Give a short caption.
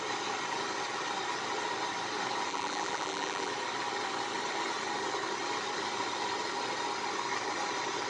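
Handheld butane torch on a gas canister, its flame jetting steadily into a crucible to melt silver: a constant hiss that holds at the same level throughout.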